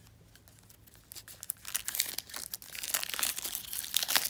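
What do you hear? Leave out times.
Plastic shrink wrap crinkling and tearing as it is stripped off a deck of cards. A few light taps come first.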